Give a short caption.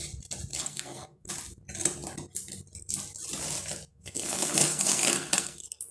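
Scissors snipping through a taped brown-paper parcel, with the paper and packing tape crackling and tearing as the wrapping is pulled open.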